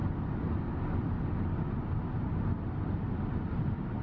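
Road noise inside a car driving at speed: a steady low hum of tyres and wind through the cabin.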